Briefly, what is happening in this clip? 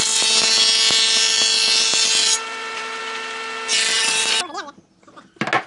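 Thickness planer running with a steady whine and a rushing cutting noise as boards feed through its cutter head. It grows louder while a board is being cut and falls back to a quieter hum between boards.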